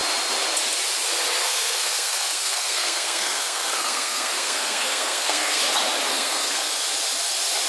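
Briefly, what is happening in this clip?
Steady, loud hissing noise from the machinery of a hot-forging press cell, with a few faint knocks scattered through it.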